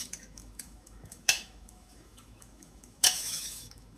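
Stainless steel ladle and bowls clinking as soaked urad dal is scooped and tipped from one steel bowl into another. There are three sharp clinks about a second and a half apart, the last trailing off into a short rustle, with faint ticks between.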